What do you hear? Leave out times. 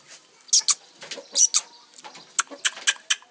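Aseel rooster making low clucking calls.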